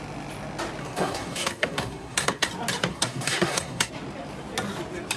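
Two flat metal spatulas chopping and scraping ice cream on a steel cold plate for rolled ice cream: quick, irregular clacks and taps of steel on steel starting about half a second in, over a steady low hum.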